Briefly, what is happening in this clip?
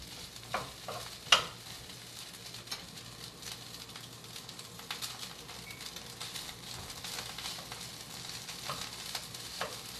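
Karaage (Japanese fried chicken) sizzling in a frying pan as it is stirred, giving up its meat juices.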